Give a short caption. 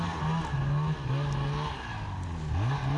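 Snowmobile engine revving while its track spins in deep, wet snow to dig the stuck sled out.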